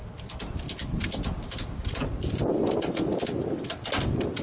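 A ratchet tie-down being worked tight against the truck frame: a run of sharp metallic clicks from the ratchet, a few a second and unevenly spaced, with one louder click near the end.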